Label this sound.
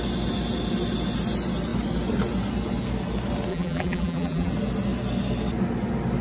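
TIG welder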